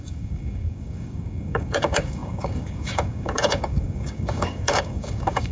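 A handful of sharp metal clicks and clinks, scattered from about one and a half seconds in, as a combination wrench is fitted to and works the mounting bolts of a vacuum-style fuel pump on a Kohler 23 hp mower engine, over a low steady rumble of wind.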